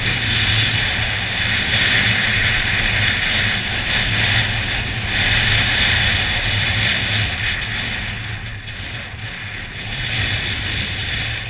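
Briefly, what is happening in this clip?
Skis carving down a groomed piste.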